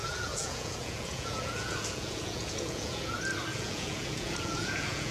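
A bird calling over and over, a short rising whistled note about every second and a half, over a low steady rumble.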